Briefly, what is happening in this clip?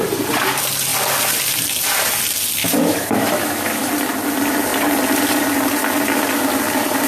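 Water splashing and pouring over a soapy dog during its bath.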